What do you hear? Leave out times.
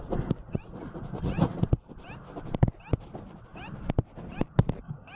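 Pen stylus writing on a tablet: a run of irregular sharp taps with short scratchy strokes between them.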